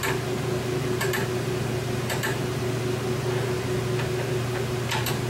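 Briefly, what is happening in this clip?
Computer mouse clicking.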